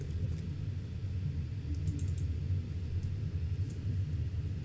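A short run of about four quick keystrokes on a computer keyboard about two seconds in, with a few scattered clicks elsewhere, over a low steady hum.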